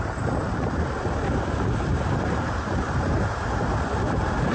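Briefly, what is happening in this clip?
Steady rumble and wind noise of a vehicle on the move, with no distinct events.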